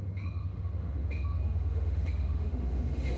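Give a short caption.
LIRR DE30AC diesel locomotive hauling C3 bilevel coaches into the station and past close by.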